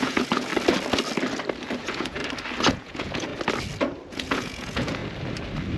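Transition Spire mountain bike riding down a dirt trail: tyres crunching over dirt and stones amid a dense crackle of small clicks and rattles from the bike, with a louder knock about two and a half seconds in.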